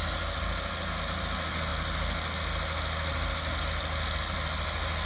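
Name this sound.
tractor engine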